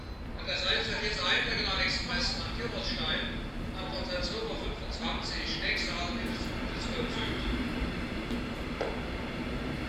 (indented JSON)
{
  "title": "cologne, stadtgarten, sbahn haltestelle",
  "date": "2008-05-02 15:47:00",
  "description": "stereofeldaufnahmen im september 07 mittags\nproject: klang raum garten/ sound in public spaces - in & outdoor nearfield recordings",
  "latitude": "50.94",
  "longitude": "6.93",
  "altitude": "55",
  "timezone": "Europe/Berlin"
}